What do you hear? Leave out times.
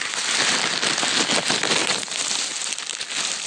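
Plastic packaging crinkling and rustling as it is handled close to the microphone, with many small crackles.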